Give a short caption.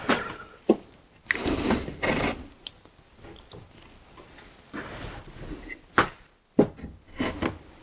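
Wooden workpieces knocked and rubbed against each other and the workbench as glued rails and legs are fitted together: irregular wooden knocks with short scraping sounds between them.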